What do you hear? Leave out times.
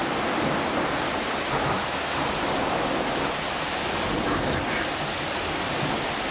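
Heavy rain pouring down in a thunderstorm.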